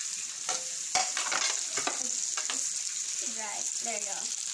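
Squid, meat and noodles sizzling in a hot wok while chopsticks stir and turn them, with a sharp click of wood on the pan about a second in.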